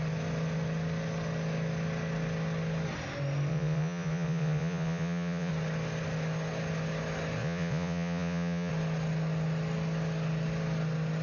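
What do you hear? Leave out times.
Lifted Dodge Ram pickup's engine held at steady high revs while its big mud tires spin in a deep mud hole, the truck barely moving. The revs dip briefly and climb back a few times.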